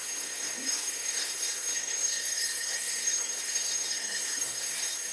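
High-speed rotary tool spinning a diamond burr, grinding down the carved scales on a wooden rifle stock. It gives a steady high-pitched whine that does not change in speed.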